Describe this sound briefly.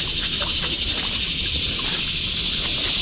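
Steady high-pitched chorus of insects, with a few faint ticks.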